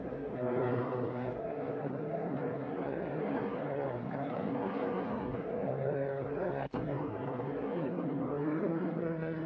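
350 cc racing motorcycles passing one after another through a bend, their engine notes rising and falling. A single sharp click about two-thirds of the way through.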